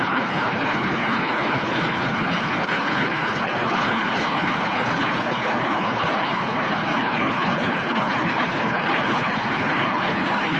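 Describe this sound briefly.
Twin MiG-21 turbojet engines of the Big Wind firefighting machine running at a steady output, with water sprayed into the exhaust jet. A constant rushing noise that does not change in pitch or loudness.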